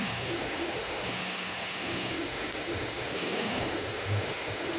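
Tattoo machine buzzing in three short stretches, the middle one about a second long, with a single sharp click a little past halfway.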